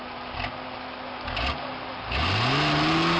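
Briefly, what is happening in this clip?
Nissan Patrol GR Y60's 4.2-litre diesel engine working under load on a steep climb: a couple of short knocks.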